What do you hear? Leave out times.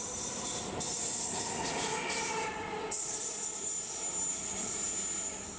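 Trains passing through a station.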